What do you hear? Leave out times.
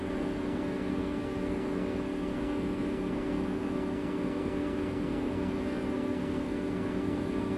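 Grove GMK 165 mobile crane running steadily, a constant machine hum with strong steady tones.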